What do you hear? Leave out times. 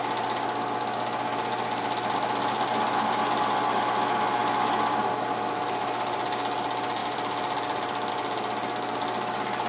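Home-movie film projector running.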